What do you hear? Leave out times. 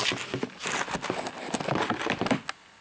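Handling noise from a camcorder being moved about.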